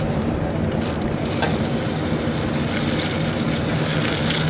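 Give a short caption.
A stick of butter sizzling as it melts down in a stainless steel saucepan over a burner, in a steady, even hiss.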